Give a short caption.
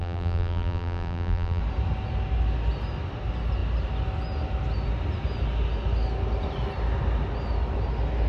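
Steady low rumble of jet aircraft engines running at a distance, with a faint on-off hum and a few small birds chirping.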